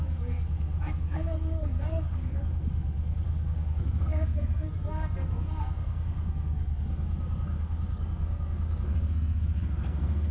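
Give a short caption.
Honda Talon X side-by-side's parallel-twin engine running at low, steady revs as the machine is driven slowly over a rough dirt trail, the engine note dipping and rising now and then.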